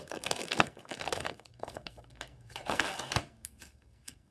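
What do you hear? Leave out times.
Glossy gold slime squeezed and stretched by hand, making bursts of dense crackling and popping clicks.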